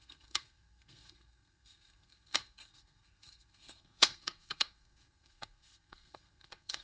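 Plastic laptop screen bezel being pressed into place by hand: scattered sharp clicks and taps as the clips are pushed in, with faint handling rustle between them.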